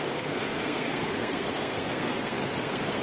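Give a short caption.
Waterfall pouring into a rock pool: a loud, steady rush of water.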